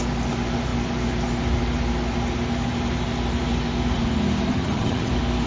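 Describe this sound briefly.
Steady hum and hiss of an electric box fan running.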